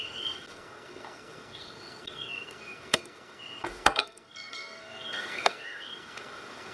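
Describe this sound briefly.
Large chopping knife cutting into a pumpkin on a wooden chopping board.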